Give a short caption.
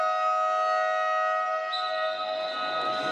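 A basketball dribbling on a hardwood court in a large echoing hall, with players' voices calling.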